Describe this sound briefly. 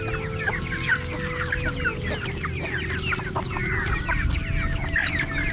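A flock of free-range chickens feeding on scattered rice, many birds clucking and peeping at once in a dense, overlapping chatter. Steady held tones step slowly up and down in pitch underneath.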